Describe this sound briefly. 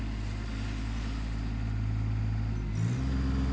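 A motor vehicle engine running and being revved up and down several times, with steadier stretches in between.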